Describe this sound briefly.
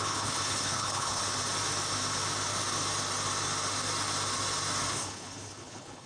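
Form-finishing dummy (ironing mannequin) blowing air into a silk áo dài: a steady rushing hiss.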